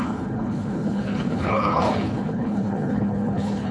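A steady, low droning hum, with a faint voice briefly about one and a half to two seconds in.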